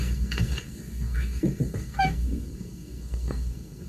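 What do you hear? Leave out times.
Domestic cat chirping and chattering at birds seen through a window: several short, faint calls spread irregularly.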